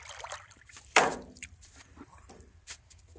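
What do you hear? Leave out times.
Several sharp knocks against the hull of a small metal boat, with water sloshing, over a low steady rumble.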